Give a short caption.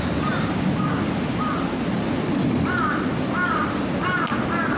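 Crows cawing.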